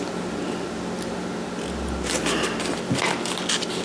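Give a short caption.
A pen drawing on folded printer paper, with the paper shifted by hand: a few faint scratches and small clicks.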